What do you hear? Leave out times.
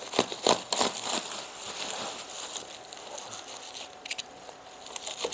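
Black plastic parcel wrapping crinkling and tearing as it is pulled open by hand from around a cardboard box, in a string of irregular sharp crackles.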